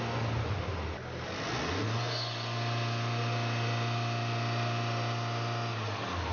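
2017 Honda Civic Type R's 2.0-litre turbocharged four-cylinder engine held at raised revs through its exhaust. The revs drop a little about a second in, come back up about two seconds in and hold steady, then fall back near the end.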